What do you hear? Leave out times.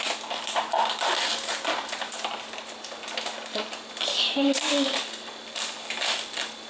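A small cardboard toy box and its clear plastic wrap being opened by hand.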